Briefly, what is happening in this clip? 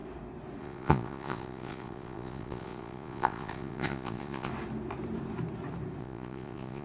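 Cardboard box and plastic candy-lipstick tubes being handled: scattered sharp clicks and taps.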